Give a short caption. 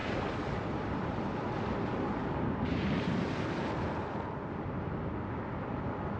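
A car driving along a wet road: a steady rush of tyre and road noise with the hiss of water under the tyres.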